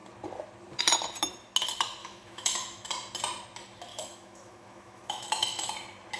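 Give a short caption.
Kitchen clatter: a small glass jar, its lid and metal utensils clinking and knocking in quick bursts while seasoning a pot.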